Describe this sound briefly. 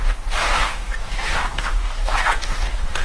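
Water sounds: irregular bubbling and small splashes crackling on and off, over a steady low hum.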